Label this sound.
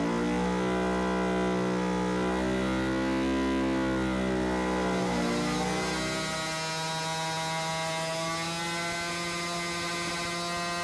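two-stroke engine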